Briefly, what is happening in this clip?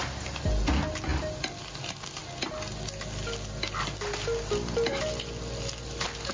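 Diced ham, mushrooms and onion sizzling as they fry in a nonstick pan, stirred with a wooden spatula that scrapes and knocks against the pan again and again.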